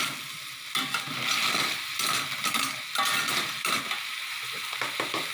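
Blood cockles sizzling in a hot metal wok as a metal ladle stirs them. Shells and ladle scrape and clatter against the pan in several short bursts.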